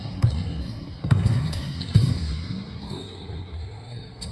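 Basketball being dribbled on a wooden sports-hall court: a few separate bounces, about a second apart early on and one more near the end, echoing in the large hall.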